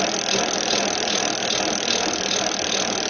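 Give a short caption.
Steady, rapid mechanical clicking over a high hiss.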